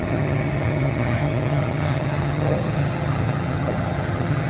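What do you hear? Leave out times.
Vintage farm tractor's engine at full throttle pulling a weight-transfer sled.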